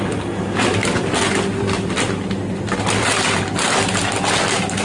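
A thin plastic bag crinkling and rustling as hands fit a raw chicken piece inside it and smooth it flat. The rustles are irregular, louder in the second half.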